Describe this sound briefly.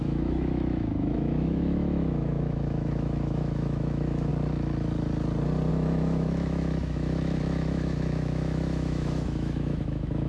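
An engine running steadily, its pitch wavering up and down a little.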